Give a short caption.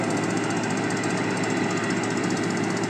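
An engine running steadily, with a fast, even pulse over a low hum.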